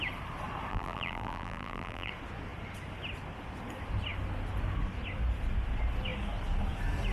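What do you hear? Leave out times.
City street ambience: steady traffic noise.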